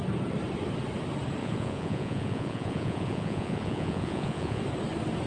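Steady low rushing rumble with no distinct events, strongest in the low range.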